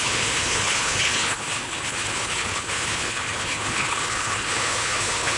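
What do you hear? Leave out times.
Engine-driven drum rice thresher running steadily as bundles of rice stalks are fed in, an engine hum under a steady rushing, threshing noise.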